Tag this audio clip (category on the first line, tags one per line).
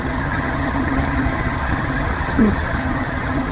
Soundscapes > Nature
alice-holt-forest
artistic-intervention
Dendrophone
field-recording
modified-soundscape
natural-soundscape
nature
raspberry-pi
sound-installation
soundscape
weather-data